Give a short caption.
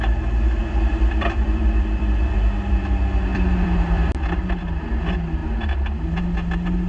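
Ferrari 458 Challenge's V8 running at low revs, heard from inside the cabin as the car idles and creeps along the pit lane.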